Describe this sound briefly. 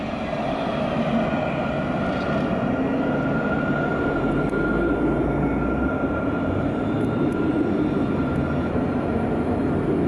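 Alstom Citadis low-floor tram running past on its rails: steady wheel and motor noise that swells as the tram draws near.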